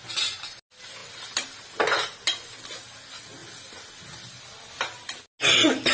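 Metal spatula scraping and clinking against an aluminium kadhai as chopped onions, chillies and spice powder are stirred, in scattered strokes with the loudest run of clatters near the end.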